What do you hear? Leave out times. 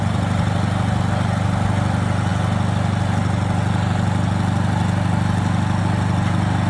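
Diesel engine of a Multitel SMX250 tracked spider lift running at a steady speed, driving the hydraulics as the boom is raised.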